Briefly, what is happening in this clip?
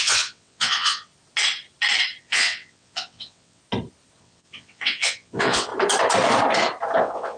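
Small plastic toys and cups being set down one after another on a hard bathroom countertop, a string of sharp clacks and knocks.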